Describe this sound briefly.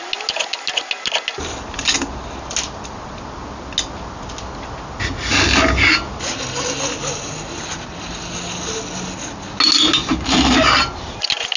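Hand work on steel parts: repeated short spells of scraping and rubbing of metal on metal, with light clinks, broken by brief quiet gaps.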